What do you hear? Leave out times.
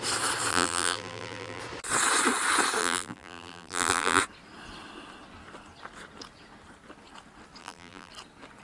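A person slurping thick corn noodles (jinsi mian) dressed with fried bean sauce.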